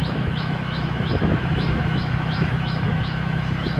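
Scooter engine running at riding speed, with wind and road noise, while a short high chirp repeats evenly about three times a second.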